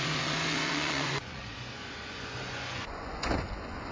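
Mahindra Scorpio's engine pulling hard on a sandy off-road climb, a steady low drone that cuts off abruptly about one and a half seconds in. After further cuts, a Mahindra Bolero's engine labours up a sandy track, with a brief falling whoosh about three and a half seconds in.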